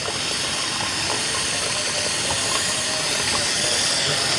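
Water running steadily from a tap, a continuous hiss that grows slightly louder as it fills a pot for boiling.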